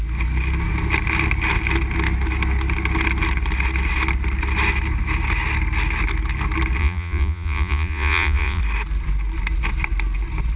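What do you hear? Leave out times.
ATV engine running steadily as the machine rides a rough dirt trail, heard close from a camera mounted on the ATV itself, with a few brief knocks from the bumpy ground.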